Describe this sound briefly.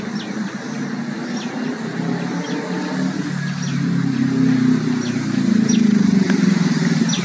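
Outdoor garden ambience with small birds chirping in short high notes throughout, as picked up by a phone's microphone.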